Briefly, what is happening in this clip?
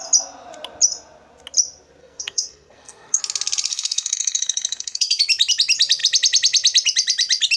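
Lovebird calls.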